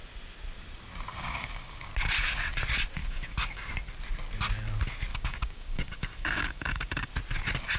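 Handling noise on a body-worn action camera: a hand knocking and rubbing against the camera, an irregular run of sharp knocks and scraping with the loudest knock about one and a half seconds in.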